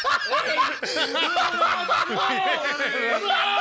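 A group of people laughing loudly together, many voices overlapping at once.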